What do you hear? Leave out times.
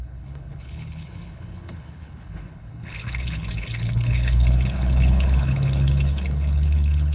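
Old spin-on oil filter being unscrewed by hand from a Subaru EJ20 turbo engine, with scattered clicks and scrapes.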